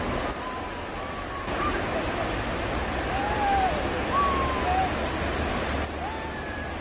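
Whitewater rapids rushing steadily. A few faint, short, high calls rise and fall over the roar of the water.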